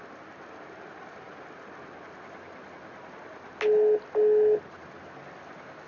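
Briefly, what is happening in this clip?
Telephone call tone heard over a steady hiss.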